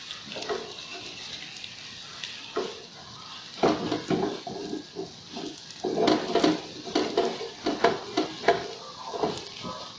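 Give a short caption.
Egg and tofu omelette sizzling and crackling in oil in a nonstick frying pan, with a wooden spatula scraping and prodding at it now and then.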